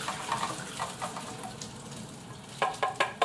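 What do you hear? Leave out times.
Oil heating in a cast iron skillet, a steady sizzle. After a sudden cut comes a quieter haze with bunches of short crisp rustles and clicks as shredded cabbage is handled and moved into a bowl.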